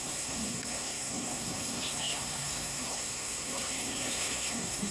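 Steady high-pitched drone of insects, such as crickets, with a few faint bird chirps and a faint murmur of distant voices. A single sharp click comes about a second in.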